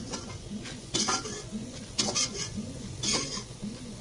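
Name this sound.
utensil clinks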